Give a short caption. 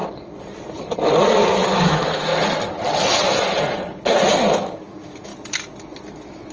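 Wooden toy train car clicked and clacked in the hands and set on a toy track.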